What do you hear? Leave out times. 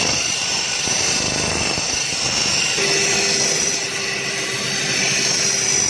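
Steel sickle blade being ground on a belt-driven abrasive grinding wheel: a steady rasping hiss of metal on the stone over the hum of the running wheel.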